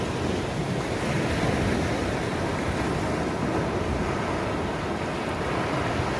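Small surf breaking over low rocks and washing up a sandy beach, a steady rush that swells gently as waves come in, with wind buffeting the microphone.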